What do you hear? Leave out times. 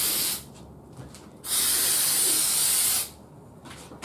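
Aerosol can of green glitter spray paint hissing in bursts: two short sprays, a run of about nine quick puffs.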